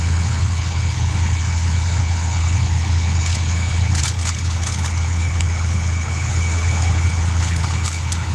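A steady low hum, with a few sharp clicks and clatters of plastic cups being knocked over and scattering on stone paving, the last pair near the end.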